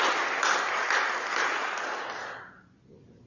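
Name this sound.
applause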